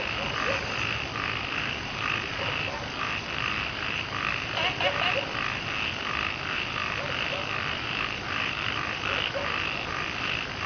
茅埔坑溪生態公園, 埔里鎮桃米里 - Frogs chirping
Frogs chirping, Dogs barking, in the Wetland Park
Zoom H2n MS+XY
Puli Township, 桃米巷11-3號, 10 August 2015